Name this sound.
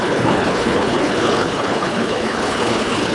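subway train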